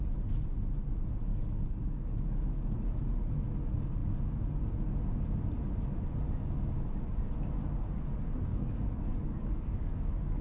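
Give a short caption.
Car driving at steady speed: a continuous low rumble of road and engine noise, with a few faint clicks.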